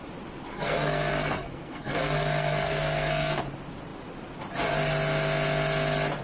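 Industrial sewing machine stitching fabric in three short runs at a steady, even speed, with brief pauses between them. The first two runs open with a sharp click.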